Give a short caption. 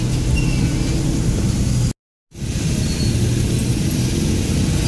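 Jeepney engine running, heard from inside the packed passenger cabin.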